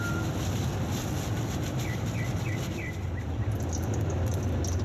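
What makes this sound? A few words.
room tone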